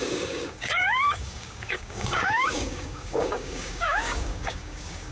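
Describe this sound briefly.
Newborn American bully puppies squealing: three short, high cries that rise in pitch.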